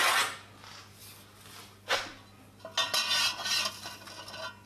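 A steel ruler and a stainless steel tube being handled on a wooden workbench. There is metal scraping and rubbing at the start and again near the end, with a few sharp clinks about two and three seconds in.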